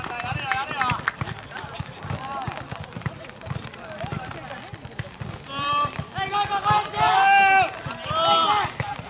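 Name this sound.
shouting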